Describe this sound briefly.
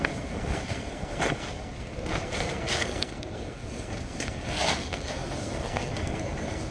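Dry leaves crackling and nylon jacket fabric rustling in scattered short clicks as a tarp door is staked out on leaf-covered ground, over a steady low rumble of wind on the microphone.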